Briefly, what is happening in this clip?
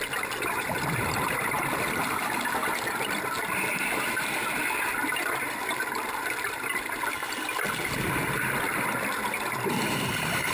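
Scuba diver breathing through a regulator underwater, heard through the camera's waterproof housing.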